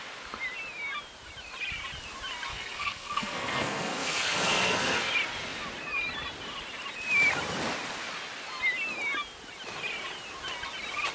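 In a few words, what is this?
ocean waves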